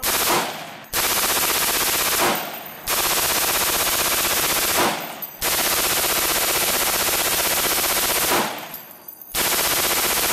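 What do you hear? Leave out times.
Michael's Machines MM23e, a belt-fed HK23E clone chambered in 5.56mm, firing full-auto: three short bursts.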